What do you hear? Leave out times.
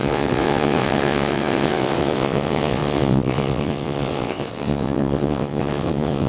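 Long freight train of container wagons hauled by an electric locomotive, passing close by: a steady rumble of the wagons with wheels clicking over the rail joints.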